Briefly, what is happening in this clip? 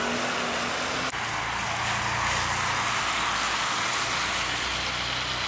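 City street traffic on wet roads: a steady hiss of passing tyres.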